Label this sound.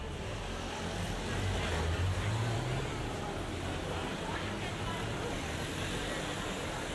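traffic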